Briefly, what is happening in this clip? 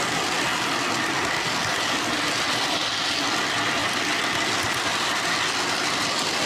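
G-scale garden-railway train rolling along the track, heard from on board the caboose.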